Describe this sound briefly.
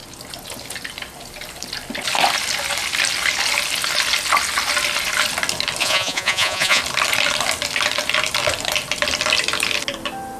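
Butter sizzling and crackling in a stainless saucepan while being stirred with a wooden spoon, being cooked down to brown butter.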